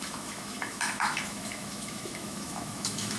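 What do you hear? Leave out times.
Maltese dog eating dry kibble from a clear bowl: scattered crunches and clicks of kibble against the bowl.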